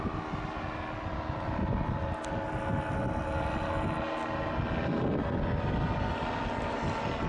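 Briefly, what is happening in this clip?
Paramotor engines and propellers droning overhead as powered paragliders fly past. The several-toned drone runs steadily and shifts slowly in pitch as they move.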